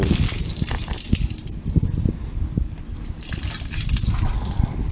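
Water gushing and trickling out of a torn clear plastic fish weigh bag holding bass, in two spells with a short break just after the middle, over low handling rumble and a few knocks.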